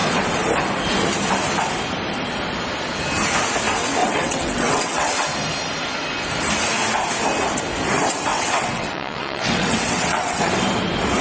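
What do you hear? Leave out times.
Cold saw machine running, a loud, steady mechanical noise with hiss as its saw carriage travels along the machine bed.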